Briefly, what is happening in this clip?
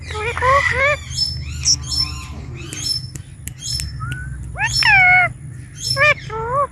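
Indian ringneck parrot calling in bursts of short notes that slide up and down in pitch.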